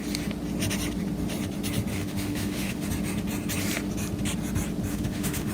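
Pencil writing on a paper workbook page: faint, quick scratching strokes as the words "scalene triangle" are written out by hand, over a faint steady hum.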